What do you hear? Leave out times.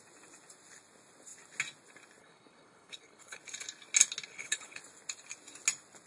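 Scattered sharp clicks and light rattles of a Land Rover Freelander MK1 tailgate window regulator's metal rails, cables and pulley carriers being handled by hand.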